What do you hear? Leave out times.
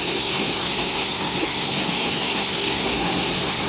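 Vertical band sawmill running and sawing a mahogany log: a loud, steady, high-pitched hiss and whine from the blade and machine.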